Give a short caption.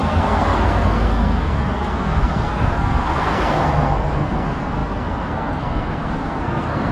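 Street traffic noise.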